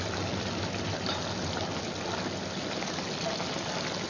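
Liver in tomato-and-onion sauce simmering in a frying pan, a steady bubbling.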